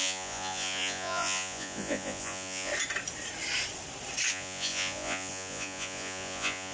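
Irregular metallic clinks and taps, roughly one a second, of hand tools working on the fittings of a Fuso Fighter truck's air dryer assembly as it is being unbolted for removal.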